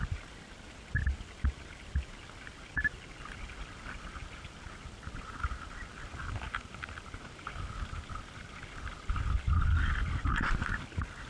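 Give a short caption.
Muffled underwater sound heard through a submerged GoPro's waterproof housing as it is moved on a magnet-fishing line.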